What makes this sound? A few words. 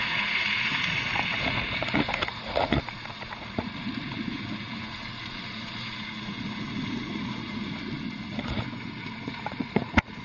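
scuba bubbles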